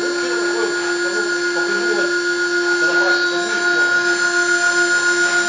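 High-speed milling spindle on a CNC lathe running with a steady whine of several fixed pitches, its bit cutting into a wooden cylinder turning in the chuck.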